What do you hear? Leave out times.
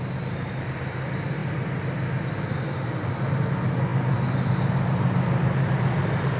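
A diesel freight train passes.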